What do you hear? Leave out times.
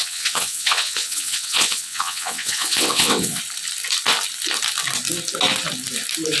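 Food stir-frying in hot pork fat in a pan, with a dense sizzling and crackling hiss.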